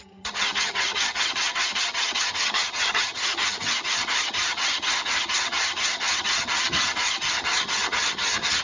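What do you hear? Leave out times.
Cast-iron sole of a Stanley No. 120 block plane being lapped flat by hand on sandpaper.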